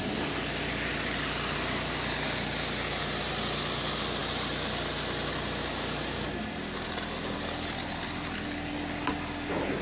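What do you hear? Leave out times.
Janilink carpet extractor running steadily with its motor hum while the wand works the carpet.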